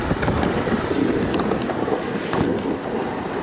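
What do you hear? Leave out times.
Husky-drawn dog sled moving over snow.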